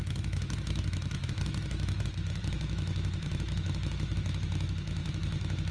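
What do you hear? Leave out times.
Ducati Scrambler's air-cooled L-twin engine idling steadily through a re-tuned Termignoni SO-02 titanium slip-on exhaust.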